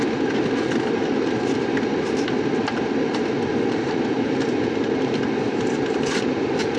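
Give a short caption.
Steady drone of a car's engine and ventilation fan, heard from inside the cabin. Small clicks and rustles from handling a plastic-and-cardboard toy package run through it.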